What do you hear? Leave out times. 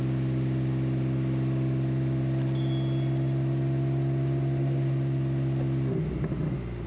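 Can-Am Spyder F3's three-cylinder engine running under way at a steady pull.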